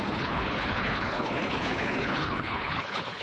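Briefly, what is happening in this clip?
Loud rumbling and rustling noise close on the microphone, like wind buffeting or clothing rubbing, as someone walks through deep snow.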